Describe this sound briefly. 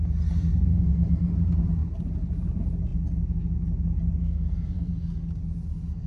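Truck engine running at low speed, heard from inside the cab, with scattered knocks and rattles as it bumps over a rough dirt road.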